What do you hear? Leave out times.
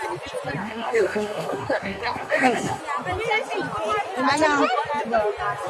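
Several people chattering at once, their voices overlapping without pause.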